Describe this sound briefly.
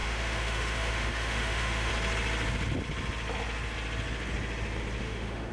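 Sailing yacht's inboard diesel engine running steadily under way: a constant low drone with a rushing hiss over it.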